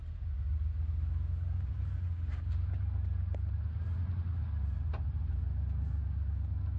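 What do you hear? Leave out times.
Off-road vehicle engine running with a steady low rumble.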